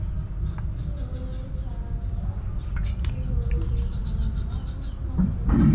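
Steady high-pitched whine over a low background rumble, with a few faint clicks as the multimeter probes are handled.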